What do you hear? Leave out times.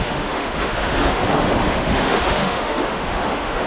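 Surf washing against shoreline rocks, with wind buffeting the microphone: a steady rushing noise.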